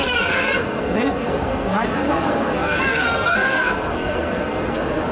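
A baby crying: two long, high wailing cries, one at the start and one about two and a half seconds in, over the general chatter of a crowd.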